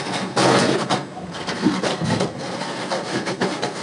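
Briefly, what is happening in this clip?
Paintbrush scrubbing blue oil paint onto a canvas, a scratchy rubbing.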